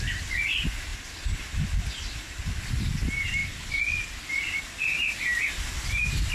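Wind gusting on the microphone as a low rumble, growing stronger near the end, with a small bird chirping short calls: a few near the start and a quick series from about three seconds in.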